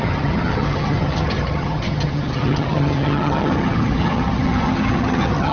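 Steady low outdoor background rumble, even throughout, with no distinct event standing out.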